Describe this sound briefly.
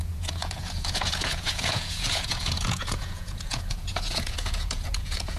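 Clear plastic binder pockets and paper banknotes rustling and crinkling as the pages of a cash binder are turned and handled, in a string of small irregular clicks and crinkles over a low steady hum.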